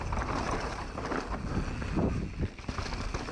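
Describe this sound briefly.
Mountain bike descending a rocky trail, heard from a camera riding along: a steady rush of wind on the microphone over tyres rolling on rock and dirt, broken by scattered knocks and rattles as the bike hits bumps.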